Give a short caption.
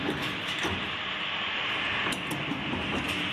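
CNC tube hole-punching machine running: a loud steady hiss.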